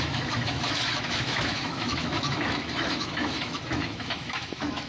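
Single-cylinder horizontal diesel engine of a concrete mixer running with a steady low chugging and a clattering knock, having just been started with a hand crank.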